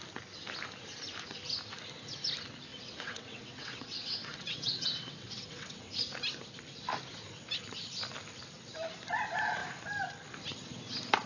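Small birds chirping again and again, with footsteps on a dirt road. About eight and a half seconds in, a rooster crows briefly, and a single sharp click comes near the end.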